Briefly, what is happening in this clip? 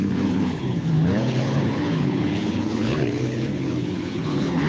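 Several motocross bikes running on a dirt track, with overlapping engine notes rising and falling as riders open and close the throttle.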